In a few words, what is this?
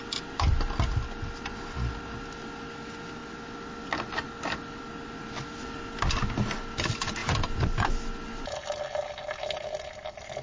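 electric motor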